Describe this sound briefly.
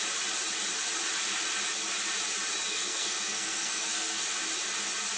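Abrasive blast-cabinet nozzle hissing steadily as it strips old green paint and rust from a pressed-steel toy car body.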